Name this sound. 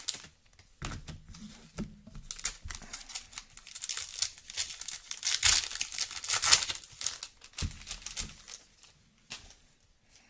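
card wrapper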